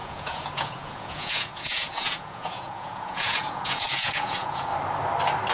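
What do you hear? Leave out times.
Pastry brush spreading egg wash over sausage rolls: soft, irregular brushing strokes, some single and some in quick runs.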